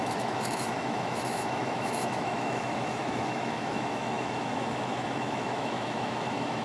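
Steady room air-conditioner hum. Three faint, short scratchy strokes in the first two seconds are a sharp knife blade shaving hair off a forearm.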